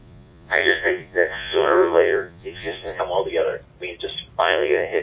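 Speech only: after about a second of silence, a man answers over a telephone line, his voice thin and cut off above the upper midrange.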